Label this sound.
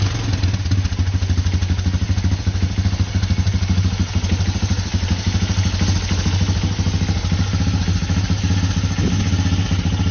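quad engine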